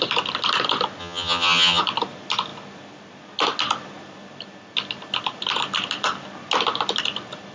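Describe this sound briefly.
Typing on a computer keyboard: quick, irregular runs of keystrokes with short pauses between them, as a line of code is entered.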